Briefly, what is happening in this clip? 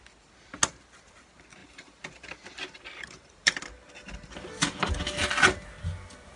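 Hands handling small objects on a workbench.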